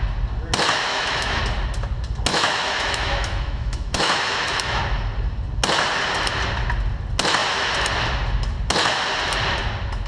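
Gunshots from a long gun fired one at a time at a steady pace, about one every second and a half, eight in all. Each is a sharp crack followed by a long echoing decay off the walls of an indoor range.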